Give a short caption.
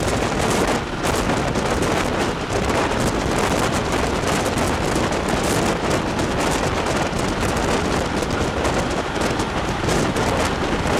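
Steady wind rushing over the microphone held out of the window of a moving passenger train, with the train's running noise on the rails beneath it.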